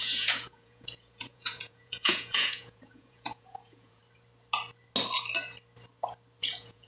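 Metal spoon and fork clinking and scraping on a plate in short, separate strokes while scooping up rice, with chewing between them. The sharpest clinks come about two and a half and five seconds in.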